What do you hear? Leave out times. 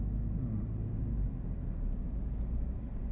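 Steady low engine and road rumble heard from inside a Toyota Hilux Revo's cabin while driving.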